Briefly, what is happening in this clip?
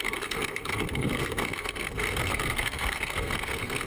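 Downhill mountain bike riding fast over a rocky dirt trail: a continuous rough rumble of the tyres on loose stones, with the frame, chain and fork rattling over the bumps.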